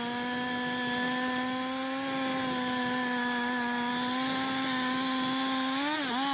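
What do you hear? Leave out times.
Large Stihl two-stroke chainsaw running near full throttle while cutting into a big tree trunk.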